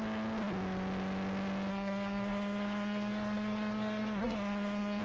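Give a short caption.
Formula 3 single-seater's engine heard onboard under hard acceleration, pitch climbing in each gear with brief dips at several upshifts.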